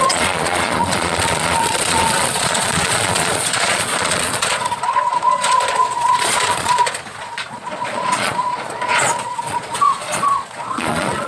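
Zebra doves (perkutut) cooing in an aviary: a thin, steady trilling note held for several seconds, which breaks off and returns about four and a half seconds in. Scattered clicks and knocks run through the first half.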